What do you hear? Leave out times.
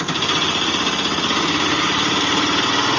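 Small engine running with a fast rattling beat, its pitch rising and falling like an auto-rickshaw engine being revved.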